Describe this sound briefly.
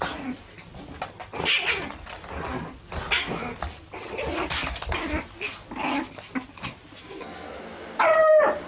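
Puppies whimpering and yipping in many short, high cries in quick succession.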